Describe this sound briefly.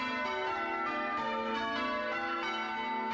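The front six (lightest) church bells of the tower's ring being rung full circle in change ringing, heard from inside the bell chamber: a loud, steady, unbroken succession of overlapping bell strikes.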